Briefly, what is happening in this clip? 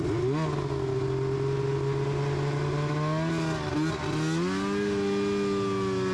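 Arctic Cat M8 snowmobile's 800 cc two-stroke twin running under throttle while riding.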